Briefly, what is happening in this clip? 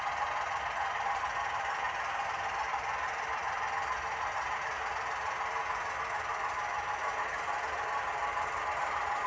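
HO scale model switcher locomotive running along the layout track: a steady, even running noise.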